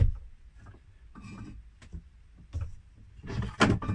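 Wooden pieces being handled and set down on a bench drill's table, knocking and scraping: offcuts of pallet wood packed under the blank to give the drill more travel. A short knock at the start and a louder clatter with a sharp knock near the end.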